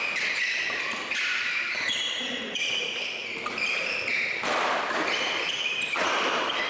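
Badminton doubles rally: shoes repeatedly squeaking on the court as players move, and rackets striking the shuttlecock, with two sharp hits a little under five and about six seconds in.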